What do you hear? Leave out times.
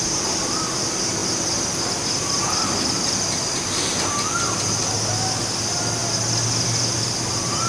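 Insect chorus: a steady, high-pitched, finely pulsing trill.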